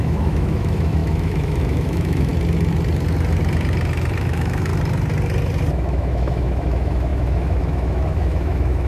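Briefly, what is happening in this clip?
Diesel engine of a wooden abra water taxi running steadily with a low hum.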